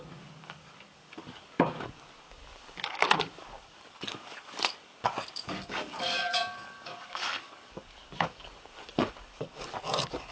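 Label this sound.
knife on wood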